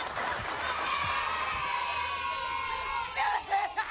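Women shrieking in excitement: one long, high, held scream, breaking into shorter cries near the end.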